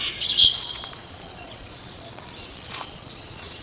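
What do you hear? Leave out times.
Wild birds chirping and calling over a steady outdoor background, with short high notes scattered throughout.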